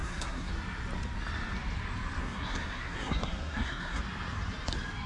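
Outdoor park ambience heard while walking: a steady low rumble with faint distant voices, a few short chirps and occasional light clicks.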